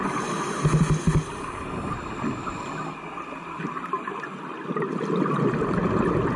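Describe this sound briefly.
Scuba diver breathing through a regulator, heard underwater.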